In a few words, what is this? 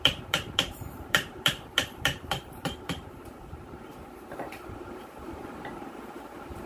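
hammer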